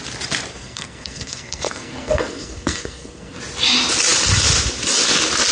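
Gift wrapping paper being torn and crinkled as a present is unwrapped: scattered light crinkles at first, then loud, continuous tearing and rustling from about three and a half seconds in.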